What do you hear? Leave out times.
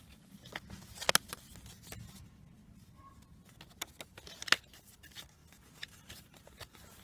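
Paper cassette inlay card being unfolded and handled: scattered sharp crinkles and clicks.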